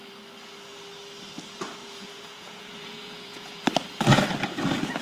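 A faint steady hum, then a sharp crack and a loud crash of several quick hits, about a second long, near the end.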